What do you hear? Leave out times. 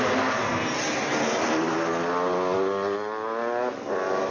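Classic racing motorcycles at speed on a street circuit, engines revving hard and falling back through gear changes as the bikes pass close by, one after another. The sound breaks off sharply a few times.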